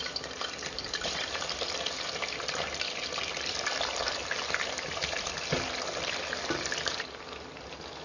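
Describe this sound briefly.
Spice-coated chicken pieces frying in hot oil in a pot.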